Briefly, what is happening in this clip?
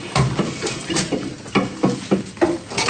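Irregular knocks and clatter of students moving about a classroom, bumping chairs and handling bags.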